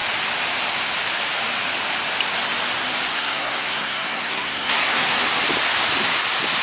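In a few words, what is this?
water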